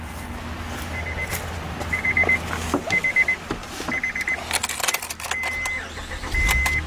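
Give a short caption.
A Honda pickup's dashboard chime beeping at one high pitch, first in short groups of quick pulses.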